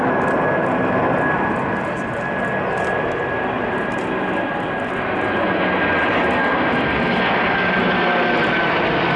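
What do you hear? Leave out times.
Airbus A330-243F freighter's Rolls-Royce Trent 700 jet engines at climb power as it climbs away after takeoff, a loud roar that builds as the jet comes overhead.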